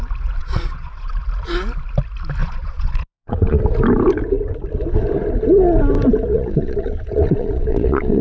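Seawater sloshing and splashing around a camera held at the waterline, with a few short splashes. About three seconds in, the sound drops out briefly and becomes a louder, muffled underwater wash full of small bubbling and gurgling crackles.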